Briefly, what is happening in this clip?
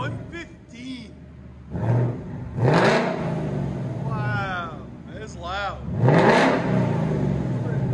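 Ford Mustang's 5.0 V8 through an aftermarket H-pipe exhaust, revved in short blips.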